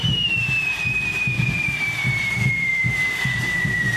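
Whistling firework on a spinning castillo wheel: one long whistle sliding slowly down in pitch, over the steady hiss of the burning fountains.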